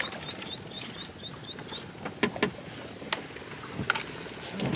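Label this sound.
chirping animal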